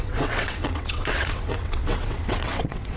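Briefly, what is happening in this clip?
Close-miked crunching and chewing of frozen ice dusted with matcha powder.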